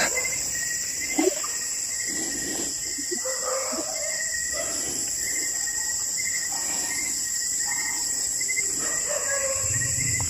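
Night insects: a steady high-pitched insect trill with a cricket chirping over it, several short chirps a second.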